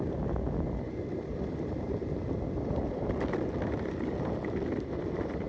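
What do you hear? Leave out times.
Skateboard wheels rolling steadily over rough asphalt, a continuous gritty rumble mixed with wind buffeting the microphone.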